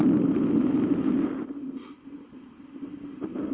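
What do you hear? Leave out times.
Wind rushing over the microphone of a camera on a hang glider in flight.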